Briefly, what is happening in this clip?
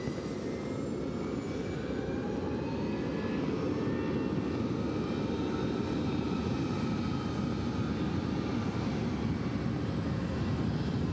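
Jet airliner engines in heavy rain: a steady engine hum under the hiss of the downpour.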